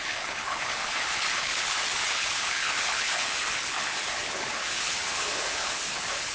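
Sliced onions with ginger-cumin paste and turmeric sizzling in hot oil in a non-stick kadai while being stirred with a wooden spatula. The steady hiss grows louder about a second in and then holds.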